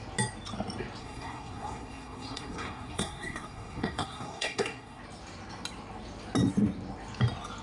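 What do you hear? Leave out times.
A metal spoon and fork clinking and scraping against a ceramic soup bowl, in scattered sharp clinks.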